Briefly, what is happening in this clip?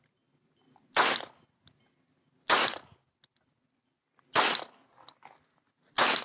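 Semi-automatic pistol fired in slow aimed fire.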